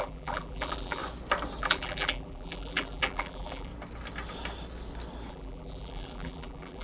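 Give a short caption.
Ratcheting box-end wrench clicking in quick runs as it backs a long handlebar riser bolt out of a Harley-Davidson's triple tree, with pauses between the runs.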